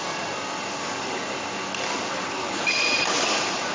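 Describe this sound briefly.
Badminton rackets striking a shuttlecock.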